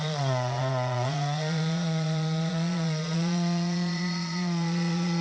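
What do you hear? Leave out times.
An Oleo-Mac two-stroke chainsaw cuts through a felled conifer log, its engine held at high revs under load.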